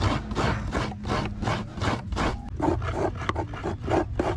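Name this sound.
coconut grater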